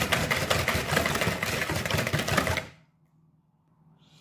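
Wire whisk beating egg yolks, sugar and melted butter in a bowl, a rapid, steady clicking that stops abruptly about three seconds in.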